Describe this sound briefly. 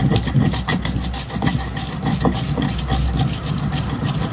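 Almond-and-spice paste being ground in a dauri with a wooden pestle (ghotna): a quick, rhythmic run of rubbing knocks over a steady low hum.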